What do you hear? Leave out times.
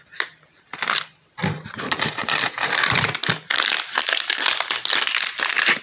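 Product packaging being handled: a foil-wrapped soap bar crinkling and cardboard boxes rustling, in irregular bursts.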